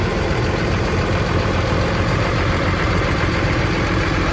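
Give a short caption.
Cummins ISB 6.7L turbo diesel in a Ford F750 bucket truck idling steadily.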